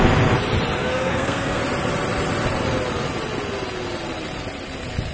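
A just-under-500 W electric angle grinder with a wood-cutting saw blade, run from a battery inverter through a soft starter. The motor's whine rises in pitch about half a second in, then falls steadily over a couple of seconds as the motor slows, over a steady hiss. A short click comes near the end.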